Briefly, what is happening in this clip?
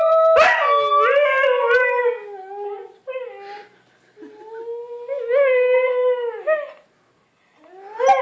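Huskies howling.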